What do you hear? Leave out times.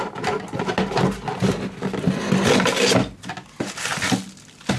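Plastic bags and bubble wrap holding kit parts crinkling and rustling as they are lifted out of a cardboard box, with irregular light knocks as the pieces are set down.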